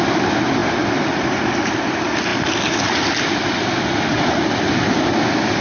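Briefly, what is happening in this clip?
Small Mediterranean waves breaking and washing up a sandy beach: a steady rush of surf that swells and eases slowly.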